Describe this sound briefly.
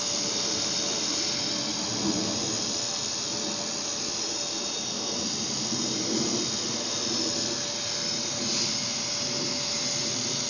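Blade 450 electric RC helicopter spooling up.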